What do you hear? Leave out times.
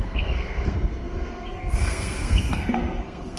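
Cold wind buffeting the microphone as a steady low rumble, with a few faint, short high chirps over it.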